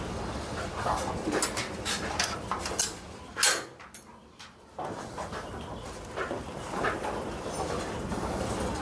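A herd of goats hurrying down steps and out through a gate, hooves knocking and clattering, with one sharper, louder knock about three and a half seconds in.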